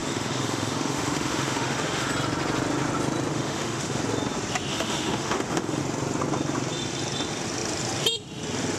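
Motorcycle engine running while riding through dense city traffic, with other vehicles' horns beeping, most clearly about four to five seconds in. A single sharp knock comes near the end.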